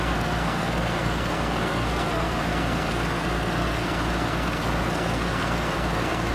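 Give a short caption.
Small single-cylinder gas engine of about 6.5 horsepower running steadily, driving the eccentric counterweights that shake a topsoil screen, with the loader tractor's engine running alongside.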